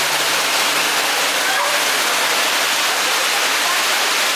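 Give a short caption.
Steady rushing of a waterfall pouring into a rock pool, with faint distant voices of people around it.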